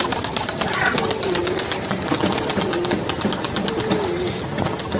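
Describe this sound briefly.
Domestic pigeon cooing.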